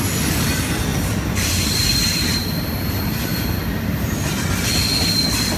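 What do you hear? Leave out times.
Double-stack intermodal well cars rolling steadily past: a continuous rumble of steel wheels on rail, with brief high wheel squeals now and then.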